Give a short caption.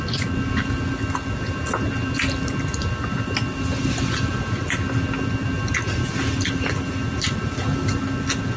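Close-miked mouth sounds of a person chewing and biting roast chicken eaten by hand: quiet, with scattered sharp wet clicks and smacks, a few louder ones, over a faint steady hum.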